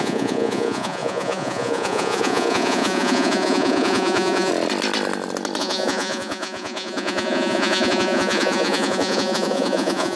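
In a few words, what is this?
chainsaw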